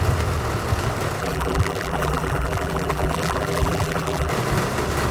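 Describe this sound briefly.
Car engine idling, heard from inside the cabin, under a steady hiss of wind and rain on the car.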